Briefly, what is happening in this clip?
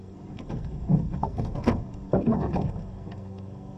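Knocks and clatters in an aluminum jon boat as a landed bass and fishing gear are handled.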